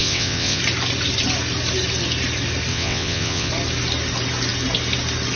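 Kitchen tap turned on and running steadily into the sink.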